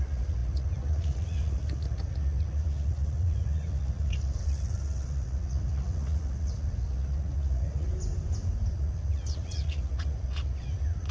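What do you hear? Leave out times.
Outdoor countryside ambience: a steady low rumble under a high, even insect drone.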